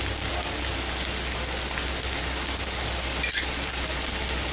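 Oil sizzling and crackling around karupatti paniyaram in a hot nonstick paniyaram pan, just after oil has been dribbled around each flipped paniyaram to fry the second side. There is a short, sharper sound about three and a half seconds in.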